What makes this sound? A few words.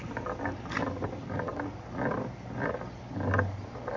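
marble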